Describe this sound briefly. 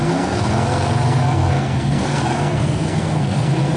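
Several demolition derby car engines running and revving at once, with pitches rising and falling over one another without a break.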